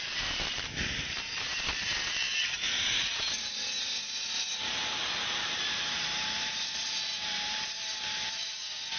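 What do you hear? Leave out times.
Handheld angle grinder grinding and smoothing a white stone statue: a rasping grind that swells and drops as the disc is pressed and moved over the stone.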